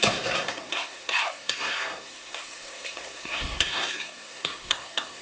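A spoon stirring scrambled eggs in a frying pan, with repeated quick scrapes and taps against the pan over steady sizzling as the eggs cook.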